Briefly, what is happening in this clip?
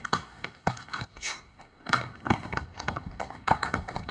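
Horse's hooves clip-clopping at a walk on a stony dirt road.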